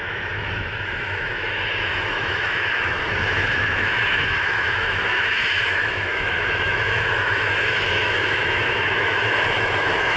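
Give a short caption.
Boeing 737-800 CFM56 jet engines: a loud, steady whine over a low rumble.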